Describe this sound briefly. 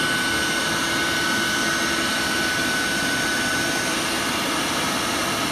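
CNC router spindle cutting a SIP (structural insulated panel), a steady mechanical whine.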